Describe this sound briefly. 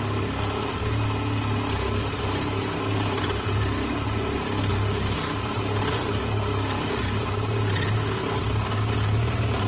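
Greenworks 24V brushless 1/2-inch cordless drill driver, in high gear (speed 2), boring a 1 1/8-inch spade bit down through a wooden board.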